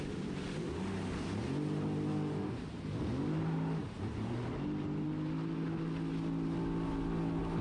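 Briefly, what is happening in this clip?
Yamaha EX Sport WaveRunner's 1049 cc three-cylinder four-stroke TR-1 engine running under way.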